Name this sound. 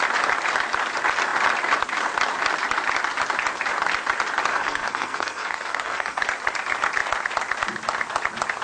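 applause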